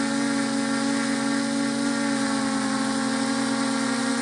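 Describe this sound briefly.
A multirotor drone's motors and propellers buzzing steadily, a pitched whine with a hiss over it, heard from the camera on board the drone.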